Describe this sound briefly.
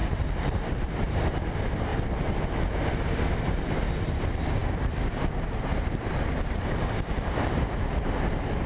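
Steady wind rushing and buffeting over the microphone of a camera on a moving motorcycle, with the low rumble of the motorcycle and its tyres on the road underneath.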